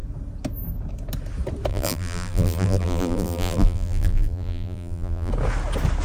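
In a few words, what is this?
car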